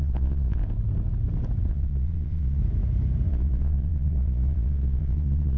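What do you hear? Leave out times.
Motorcycle ridden at a steady cruise: a continuous low engine rumble mixed with road noise.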